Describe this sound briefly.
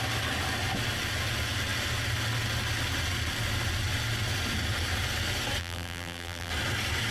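Raw mutton pieces sizzling steadily in curry spice paste in a frying pan, stirred with a wooden spatula that knocks against the pan a few times.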